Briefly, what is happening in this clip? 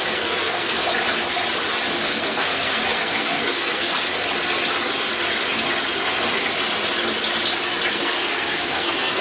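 Water running from a tap into a corner spa bath as it fills, a steady rushing splash.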